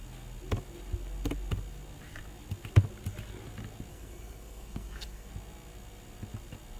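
Scattered computer mouse clicks and keyboard keystrokes, sharp and irregular, the loudest about two and a half seconds in, over a steady low electrical hum.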